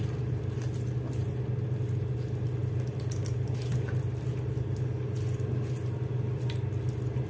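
Hands squeezing the juice out of salted grated zucchini: faint squelches and juice dripping and trickling into a plastic bowl, over a steady low hum.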